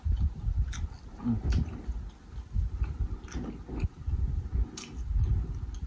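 Close-miked chewing of a mouthful of Cajun-butter-sauced sweet corn kernels. The mouth works steadily, with sharp mouth clicks every second or so.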